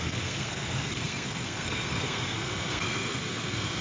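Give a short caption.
Surf washing over a boulder shore.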